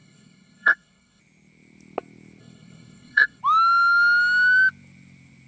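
Bamboo bird call (hatong), mouth-blown to lure birds into a mist net. It gives a short high chirp about a second in and another short chirp past three seconds. Then comes a loud whistled note held for over a second that swoops up at its start and climbs slightly, and a last short chirp at the end.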